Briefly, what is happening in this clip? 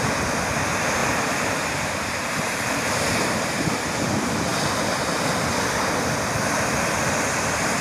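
Small sea waves breaking and washing up a pebbly beach in a steady surf, with wind buffeting the phone's microphone.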